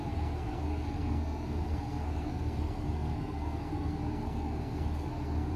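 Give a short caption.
Irish Rail 29000 class diesel multiple unit running at the platform: a steady diesel idle with a pulsing low beat for the first two-thirds.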